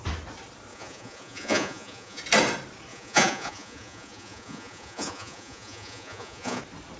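Dishes knocking and clinking as they are handled at the sink and set into a dishwasher's racks. There are about eight separate sharp clatters a second or so apart, the loudest two near the middle.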